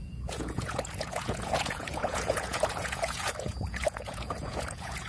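Muddy water splashing and sloshing in a plastic tub as a hand scrubs a toy car under the surface, starting about half a second in.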